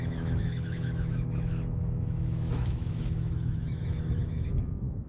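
Bow-mounted electric trolling motor of a bass boat humming steadily, then shut off about four and a half seconds in, with splashing from a hooked largemouth bass fighting at the surface in the weeds.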